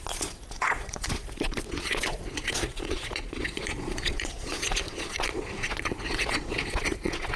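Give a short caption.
Close-miked chewing of pizza: irregular crunching and biting of the baked crust.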